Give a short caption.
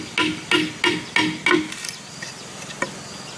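Wooden mallet tapping a steel chisel to cut a slot into a green bamboo pole.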